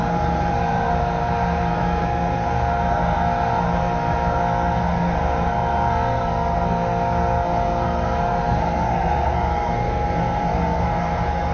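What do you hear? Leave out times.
Portable twin-cylinder 12-volt air compressor (tire inflator) running steadily as it pumps up a car tire, a constant hum over a fast low pulsing from its pistons.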